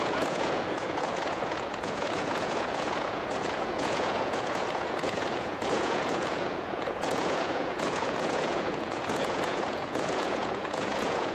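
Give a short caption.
Aerial fireworks display: a dense, unbroken barrage of overlapping bangs and crackling as shells burst and comets rise.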